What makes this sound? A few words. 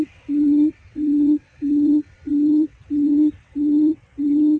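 quail call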